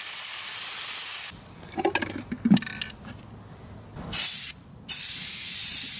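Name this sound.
spray paint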